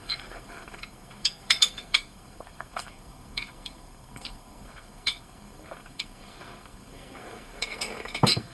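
A few light clinks and taps of a glass drinking jar being handled and set down on a wooden desk, the loudest knock near the end.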